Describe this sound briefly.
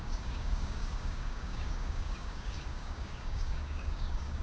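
Backyard songbirds chirping.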